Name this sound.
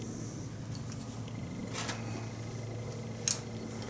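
metal parts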